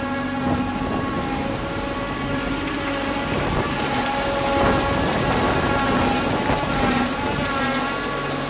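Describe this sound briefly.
Tractor engine running steadily under load, driving a Conor diet feeder through its PTO as the feeder chops and mixes a silage bale; a steady machine hum with several even tones.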